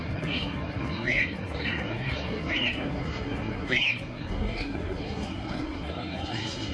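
Budgerigars chirping: a run of short, sharp chirps, the loudest about one and three and a half seconds in, over steady low background noise.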